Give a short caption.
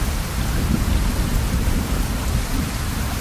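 Steady rain falling, a constant hiss, with deep rumbling swells rising and fading several times.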